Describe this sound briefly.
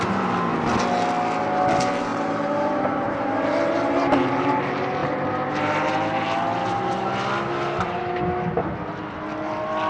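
Porsche 992 GT3 R race car's naturally aspirated 4.2-litre flat-six accelerating through the gears, its pitch climbing and resetting at each upshift, with occasional sharp cracks.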